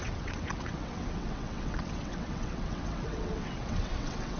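Outdoor ambience at a reservoir bank: a low rumble of wind on the microphone under a steady thin high-pitched whine, with a brief rustle right at the start.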